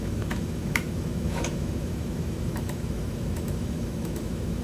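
A few faint computer mouse clicks, scattered roughly a second apart, over quiet room hum: clicks on a document viewer's zoom-out button.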